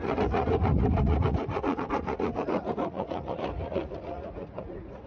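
A bar of surf wax rubbed quickly back and forth on a surfboard's deck. It makes a rapid, even scraping rhythm that fades out about four seconds in.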